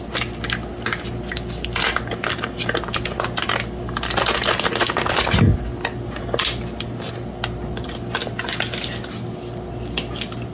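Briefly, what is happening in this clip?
Paper butter wrapper crinkling and rustling, with scattered light clicks, as a stick of butter is unwrapped and set into a stainless steel mixing bowl.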